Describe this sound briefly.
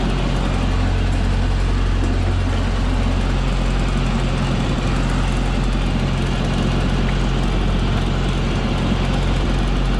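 Heavy diesel engine idling with a steady low hum.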